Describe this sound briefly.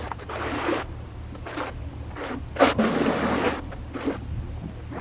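Sea water washing and splashing against the shore rocks in irregular surges.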